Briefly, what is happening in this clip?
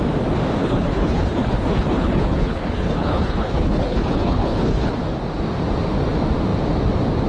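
Surf breaking on a sandy beach: a steady, loud rush of waves raised by a typhoon swell.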